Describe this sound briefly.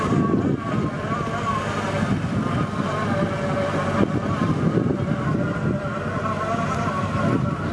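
CAT 312 excavator's diesel engine running steadily, with a wavering high whine over its rumble.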